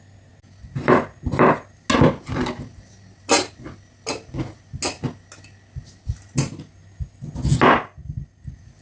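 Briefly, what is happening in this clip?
Knife cutting raw potatoes into large chunks on a bamboo cutting board: irregular sharp knocks of the blade striking the board, single or in quick groups with short pauses between.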